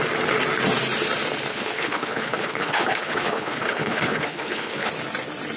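Water boiling in a steel kadai around pieces of snake gourd and potato, bubbling steadily, with a few sharp clicks of a spatula against the pan as the pieces are scooped out into a bowl.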